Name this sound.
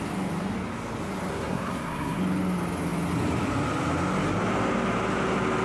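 engine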